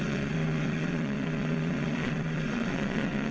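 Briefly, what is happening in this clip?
BMW R 1200 GS boxer-twin engine running steadily at motorway speed, heard from the bike itself.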